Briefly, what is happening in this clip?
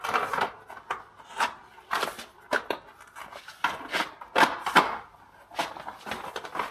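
Bicycle tire and inner tube being worked off and on the rim by hand.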